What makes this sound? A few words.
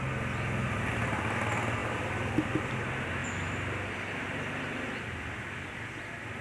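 vehicle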